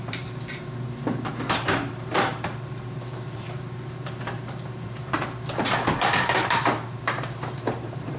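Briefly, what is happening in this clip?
Scattered clicks, knocks and plastic clatter of a single-serve coffee maker being lifted, handled and moved on a kitchen counter.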